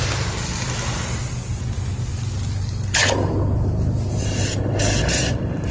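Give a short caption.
Hot aluminium welding square casting plunged into a bucket of water to quench it.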